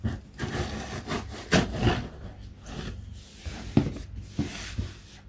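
A kitchen knife scrapes and slices through packing tape on a cardboard box: faint, irregular scratchy strokes with a few sharp clicks of the blade against the box, the sharpest about four seconds in.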